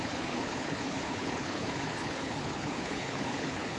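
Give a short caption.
Steady droning hum of electric trains at a station platform, with no distinct events.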